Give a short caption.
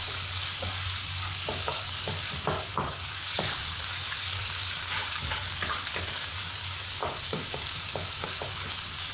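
Sliced onions and sambal chilli paste frying in hot oil in a wok.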